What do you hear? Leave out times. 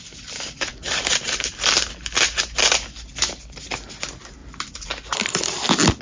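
Plastic packaging pouches crinkling and rustling in gloved hands as small items are packed into one, with scattered light clicks and taps.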